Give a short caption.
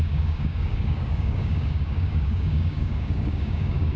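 Steady low rumble of the Falcon 9 first stage's nine Merlin engines in full burn, heard from the ground far below.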